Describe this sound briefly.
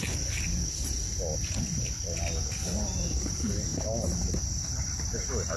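Steady high-pitched chirring of field crickets, unbroken throughout, with faint distant voices and wind rumble on the microphone.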